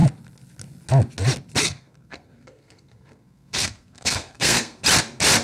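New steering rack and pinion of a Troy-Bilt TB30 riding mower being worked back and forth through their mesh, the gear teeth rasping in short strokes. There are a few quick strokes at first, then five evenly spaced ones about half a second apart.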